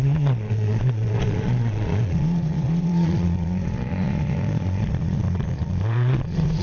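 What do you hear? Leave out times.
Jet ski engine running hard, heard close from the craft itself, its pitch rising and falling again and again with throttle and turns. Water rushing and spray run under it.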